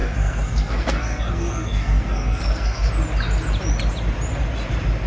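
Small birds chirping and twittering in short high whistled notes, some falling in pitch, over a steady low rumble.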